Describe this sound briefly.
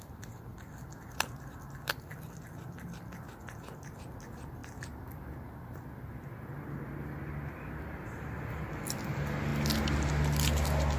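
A cat chewing and crunching on a freshly caught mouse, head first: a steady run of small, sharp crunches and clicks.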